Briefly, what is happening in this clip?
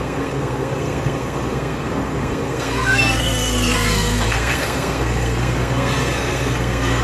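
Tracked JCB excavator working: its diesel engine runs steadily under load while the hydraulics whine and metal parts squeal as the boom and bucket move.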